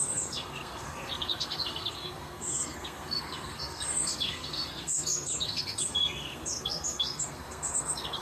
Seigy, France - Countryside in winter
Seigy, France, Winter atmosphere winter, few birds, car passes away
by F Fayard - PostProdChahut
Sound Device 633, MS Neuman KM 140-KM120